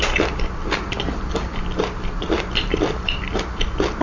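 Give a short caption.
Close-miked chewing of a mouthful of seaweed soup's seaweed.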